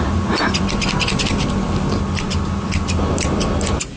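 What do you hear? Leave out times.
Hair-cutting scissors snipping hair in quick, irregular runs of short, sharp clicks, faint over a low steady hum.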